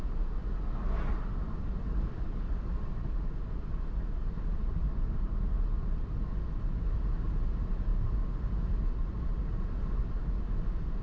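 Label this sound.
car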